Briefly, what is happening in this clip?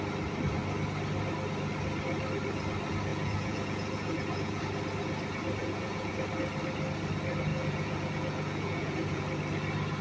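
A city transit bus's engine idling steadily close by, a constant even hum.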